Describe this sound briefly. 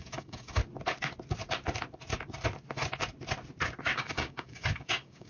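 A knife chopping chocolate bars on a cutting board.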